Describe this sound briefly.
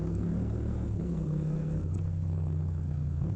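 Yamaha MT-07's parallel-twin engine running under way, heard with no wind noise. Its note climbs under acceleration, drops sharply as if through gear changes, and falls back as the throttle eases, several times over.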